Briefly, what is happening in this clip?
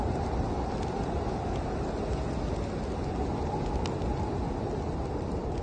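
Steady rumble of snowstorm wind with a slowly swelling howl, over a wood fire crackling with a few sharp pops.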